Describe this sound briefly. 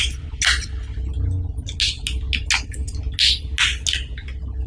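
Close handling of a smartphone's boxed accessories: a cable and earphones in plastic wrapping are unwrapped and turned in the hands. Short, irregular rustles, crinkles and small clicks come one after another.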